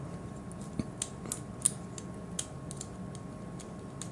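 Small plastic parts of an Iron Factory Dubhe transforming robot figure clicking and scraping as they are worked into place and pegged together. It is an irregular scatter of light clicks.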